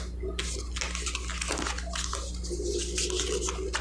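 Tarot cards being handled and slid apart in the hands: a run of faint, crisp rustles and clicks of card stock, over a low steady hum.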